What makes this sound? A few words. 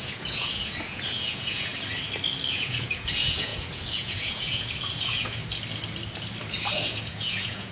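bird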